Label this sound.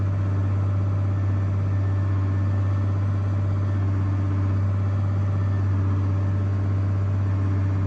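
tractor engine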